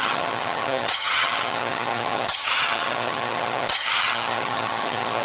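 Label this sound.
revolver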